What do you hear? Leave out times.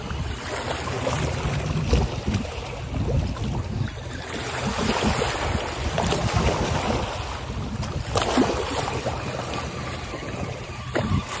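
Wind rumbling on the microphone over small waves lapping and splashing at the water's edge, with a few brief louder splashes or knocks.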